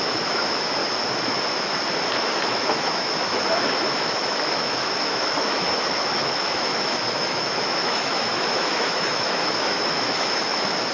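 Shallow, fast river water running and splashing around an elephant bathing in it, with a steady high-pitched whine over the water noise.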